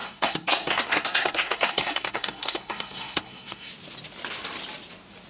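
A rapid, irregular clatter of sharp clicks lasting about four seconds, loudest in the middle and thinning out near the end.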